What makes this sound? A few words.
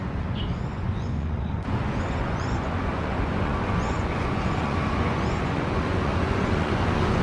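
traffic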